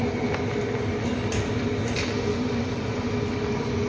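Steady motor hum with a low rumble from a kitchen appliance, holding an even pitch throughout, with a few light clicks of a metal ladle against the pot.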